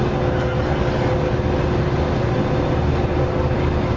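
Steady engine and machinery hum of a ship heard on deck: a low rumble with two steady tones.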